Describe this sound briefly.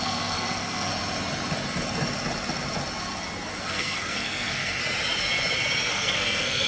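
Electric machine polishers running on a car's paint, a steady high motor whine.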